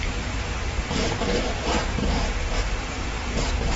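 Paintbrush strokes on canvas: a few soft, irregular brushing and scratching sounds over a low steady room hum.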